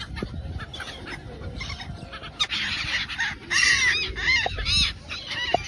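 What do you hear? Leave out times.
A big flock of gulls calling without a break, a dense chorus of overlapping harsh cries.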